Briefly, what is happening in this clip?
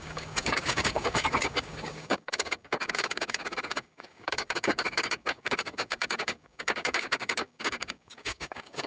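Repeated sharp metallic knocks and taps with some scraping, from a hammer striking a car's front hub and lower ball joint to separate them.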